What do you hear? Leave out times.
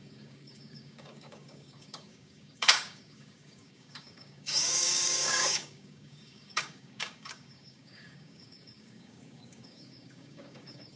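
Power drill with a number 40 bit drilling holes for a doubler plate in an aircraft wing.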